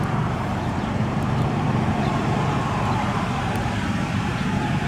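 A motor vehicle engine idling steadily, a low even hum.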